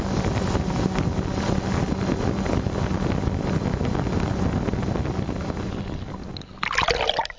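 Wind on the microphone and waves splashing around a small crewed submersible wallowing at the sea surface, with a low steady hum underneath. About six and a half seconds in it gives way to a brief wavering high sound.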